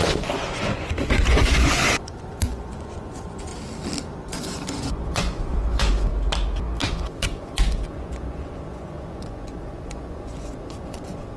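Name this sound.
plywood pieces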